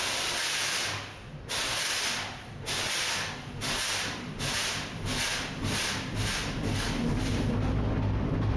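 Fairbanks Morse Model 32E five-cylinder two-stroke diesel being started on compressed air: a loud hiss of air, then puffs that come faster and faster as the engine turns over. From about six and a half seconds in it catches and runs with a low, steady exhaust beat.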